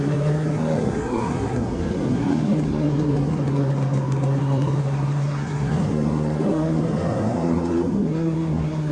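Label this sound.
motorcycle engine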